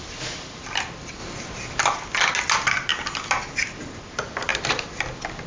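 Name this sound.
toy blocks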